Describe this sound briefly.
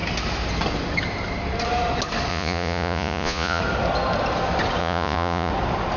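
Badminton rally in a large, echoing sports hall: sharp racket-on-shuttlecock hits at irregular intervals, short squeaks of shoes on the court mat, and a steady din of play on neighbouring courts.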